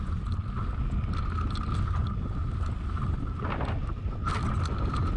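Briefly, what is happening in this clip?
Mountain bike riding fast down a dirt trail.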